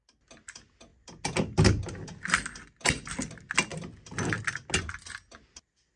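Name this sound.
fire alarm horn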